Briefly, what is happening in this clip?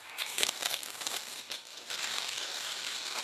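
Cellophane wrap being peeled and torn off a box, crinkling and crackling with sharp clicks.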